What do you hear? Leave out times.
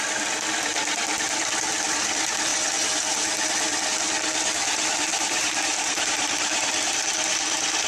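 Rose Mfg. 20-inch Rociprolap vibratory flat lap running steadily while it laps a load of rock specimens in grit slurry, with an even, rapid mechanical rattle.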